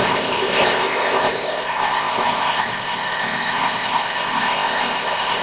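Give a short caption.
Power drill with a hole saw running and cutting through oil-covered sheet metal. It is the steady whine and grind of a small hole saw used for the snorkel hole.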